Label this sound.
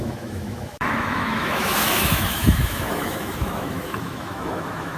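car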